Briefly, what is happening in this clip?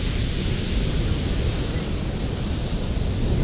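Sea waves breaking on a sandy beach.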